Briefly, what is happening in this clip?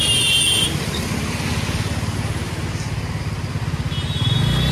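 A TVS Ntorq 125 scooter's engine and road noise while riding in traffic, with a steady low rumble throughout.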